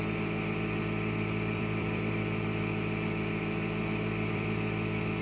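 A motor-driven workshop machine running at a steady speed, a constant hum with an even hiss over it.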